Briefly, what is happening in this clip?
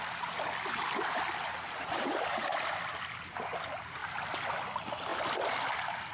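Night insects trilling steadily, one high continuous trill and a faster pulsing chirp above it.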